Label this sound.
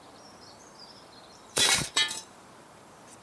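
pellet impact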